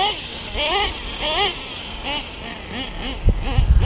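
Children's high-pitched wordless calls and squeals, a few short rising-and-falling shouts in quick succession. A few low thumps come near the end.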